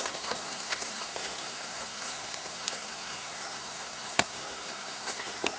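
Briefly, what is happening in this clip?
Irregular sharp clicks and knocks of ice axes and crampons striking waterfall ice, over a steady hiss.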